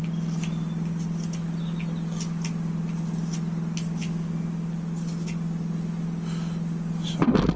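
Knife blade shaving a wooden peg to a point: scattered small, crisp clicks and scrapes of the cuts, over a steady low hum. A brief louder sound comes just before the end.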